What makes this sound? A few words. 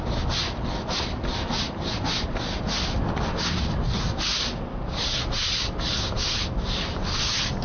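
deck brush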